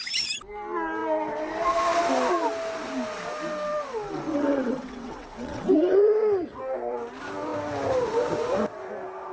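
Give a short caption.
Water pouring and splashing from buckets together with shouts and shrieks, played back slowed down so that the voices are drawn out into low, wavering moans.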